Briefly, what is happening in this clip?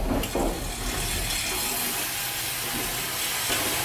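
Wravor log band sawmill running.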